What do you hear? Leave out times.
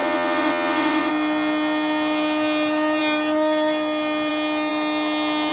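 Router spinning a bearing-guided flush-trim bit in a router table with a steady high whine, with brief rougher bursts as the curved wooden molding is fed into the cutter.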